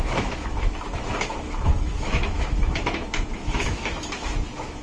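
Brown kraft-paper shopping bag rustling and crinkling as items are pulled out of it by hand, with irregular crackles and soft bumps.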